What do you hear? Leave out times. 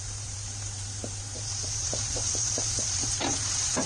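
Diced onion, spinach and mushrooms sizzling in a frying pan while being stirred with a wooden spoon.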